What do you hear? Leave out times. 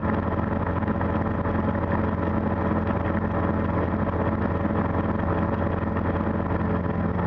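Calidus gyroplane's engine running steadily, throttled back, heard from inside the enclosed cockpit as an even drone with a low hum and several steady tones above it, unchanging throughout.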